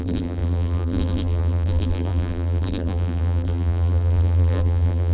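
Computer mouse and keyboard clicks, scattered and sharp, with a quick run of about four clicks a little over a second in, over a steady low hum.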